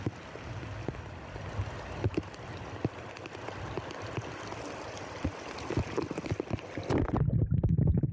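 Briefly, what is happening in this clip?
Heavy tropical downpour: a dense, steady hiss of rain on ground, leaves and roofing.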